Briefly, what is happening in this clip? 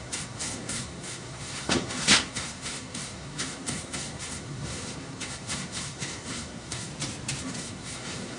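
A paintbrush stroking paint onto the wooden arm rail of a Windsor chair, bristles rubbing quickly back and forth over the wood.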